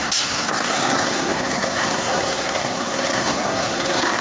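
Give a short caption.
Skateboard wheels rolling on rough asphalt, a steady gritty rumble, broken by several sharp clacks of boards popping and landing.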